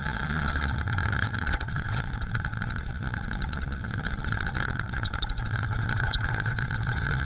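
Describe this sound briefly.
Dirt-track stock car's engine running hard under race load, heard from inside the car's cockpit, with small rises and falls in pitch and a steady high whine over it.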